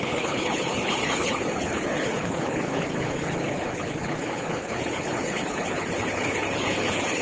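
A diesel tour coach's engine running as the bus creeps forward and pulls away, over a steady hiss of road noise.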